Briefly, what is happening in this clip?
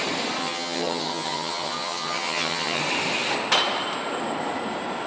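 Steady din of factory-floor machinery.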